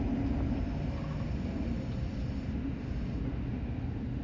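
Subway train running into a station and slowing, heard from inside the front car: a steady low rumble of wheels and running gear that eases off a little.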